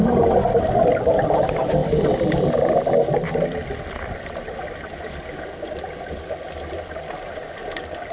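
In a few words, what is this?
scuba bubbles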